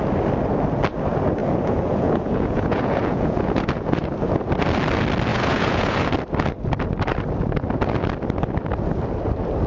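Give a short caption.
Air rushing past a skydiving camera's microphone during a tandem jump: a loud, steady wind noise.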